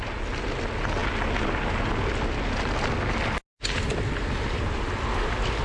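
Wind buffeting the microphone of a camera on a moving mountain bike, a loud low rumble mixed with the tyres rolling over dirt and gravel. The sound drops out completely for a moment a little under three and a half seconds in, then the same rumble resumes.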